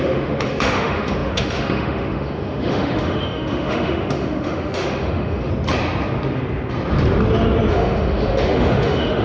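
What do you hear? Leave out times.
Badminton rackets hitting shuttlecocks from several courts at once, sharp cracks at irregular intervals.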